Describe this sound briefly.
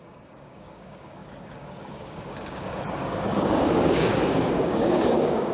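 ÖBB class 1216 Taurus electric locomotive hauling a passenger train approaches and passes.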